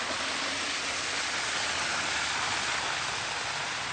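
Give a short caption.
Water rushing and splashing as a Land Rover Defender fords a stream.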